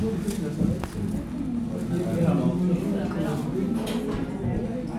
caffè bar, luino
Kaffeebar, Markt am Mittwoch, typische Italianità, Espresso